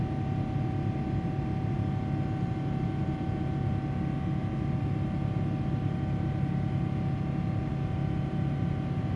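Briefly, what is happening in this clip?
Boeing 777-300ER's GE90 turbofan engine running at climb power, heard inside the cabin next to the engine: a steady loud rumble and rush with a steady droning tone from the fan over it.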